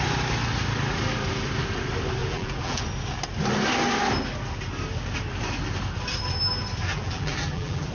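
Steady low rumble of street traffic and engines, with a loud rushing, hiss-like burst lasting about a second near the middle.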